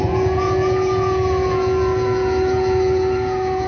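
Live theatre accompaniment: one long, steady held note with a fainter tone rising and falling above it, over dense low drumming.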